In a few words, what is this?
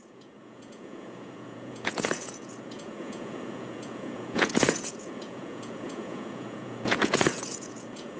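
clinking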